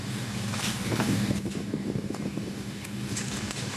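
Steady hum and air noise inside an airliner cabin parked at the gate during boarding, a constant low drone with a few light knocks and rustles of passengers settling in.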